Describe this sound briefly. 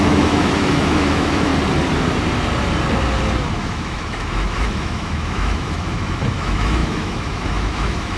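Heavy diesel earthmoving machinery running.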